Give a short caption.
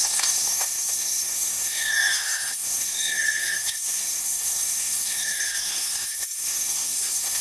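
Handheld angle grinder cutting plywood. Its high whine keeps sagging in pitch and recovering, with a few brief breaks.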